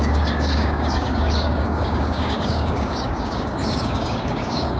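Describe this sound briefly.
Sparrows chirping faintly here and there over a steady outdoor background hiss.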